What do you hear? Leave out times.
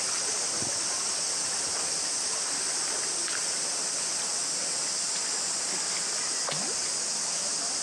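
Steady high-pitched drone of insects, with a few faint scattered clicks and ticks.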